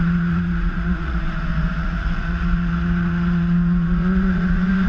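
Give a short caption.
Honda CBR600RR inline-four engine running steadily under way.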